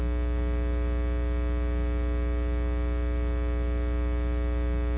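Steady electrical mains hum with a buzzing stack of overtones on the soundtrack, unchanging in level and pitch.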